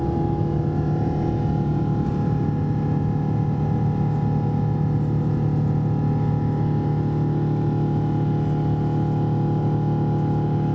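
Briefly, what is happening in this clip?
Air France Boeing 777-200ER's GE90 engines at takeoff thrust, heard inside the cabin behind the wing: a loud, steady drone with several held fan tones.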